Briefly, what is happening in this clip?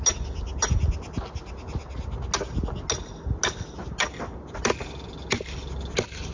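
Hammer striking a steel brace pin into the wooden H-brace.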